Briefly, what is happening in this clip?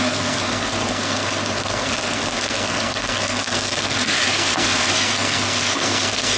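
Chicken fried rice sizzling in a nonstick frying pan while a spatula stirs and turns it, with short scrapes and knocks of the spatula against the pan over a steady sizzle.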